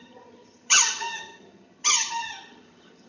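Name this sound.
squeak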